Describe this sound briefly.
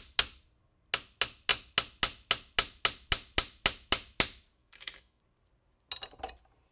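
Quick light hammer blows on steel: a small hammer peening the frame rails of a 1911 pistol clamped in a vise to take the slop out of the slide fit.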